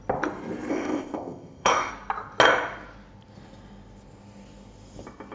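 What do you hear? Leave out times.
Wooden spoon stirring stiff shortbread dough in a stainless steel mixing bowl, scraping and knocking now and then against the metal side.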